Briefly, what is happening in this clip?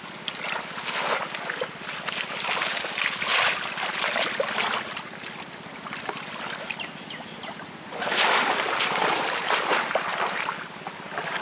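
Irregular splashing and sloshing of shallow muddy water, with rustling of water plants, as a bamboo plunge-basket fish trap is pushed down into the water and hands work inside it for fish. The splashes come in uneven bursts.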